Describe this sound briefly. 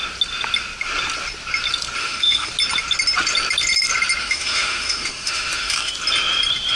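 Small metal bells jingling and clinking without a break, several bell tones ringing together.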